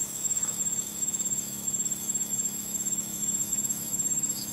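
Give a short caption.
Insects chirring in a steady, continuous high trill.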